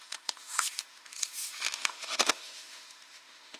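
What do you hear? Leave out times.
Packaging of a round cardboard box of foil-wrapped cheese wedges being handled and opened by hand.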